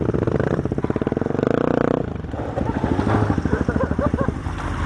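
Motorcycle engines idling close by, with a brief rise in engine speed about one and a half seconds in, after which the idle settles back to a slower beat.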